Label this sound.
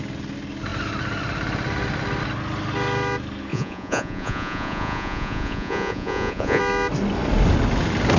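film soundtrack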